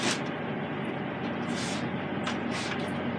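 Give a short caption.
Zipper-top plastic bag being pressed shut and handled: crinkling plastic with a few short light clicks and a soft rustle.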